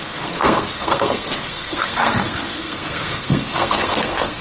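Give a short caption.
A long plasterer's straightedge being drawn over a freshly plastered wall to level the wet plaster, a soft scraping with a few short scrapes and knocks.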